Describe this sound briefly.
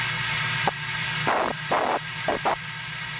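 Aerus-Centralux bagless cyclonic central vacuum running, heard from inside its canister: a steady rush of swirling air with a constant high-pitched tone.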